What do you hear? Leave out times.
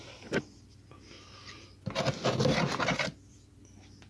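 Cardboard shipping box being torn open, with packing tape ripping and the cardboard flaps rustling and scraping. It comes in bursts.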